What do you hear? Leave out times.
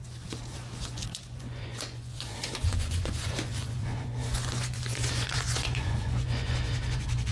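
Kinesiology tape (RockTape) being peeled from its backing paper and laid on the skin: scattered sharp crackles.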